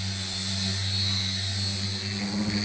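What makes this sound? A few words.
table saw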